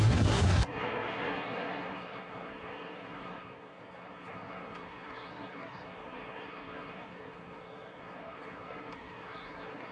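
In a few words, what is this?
waves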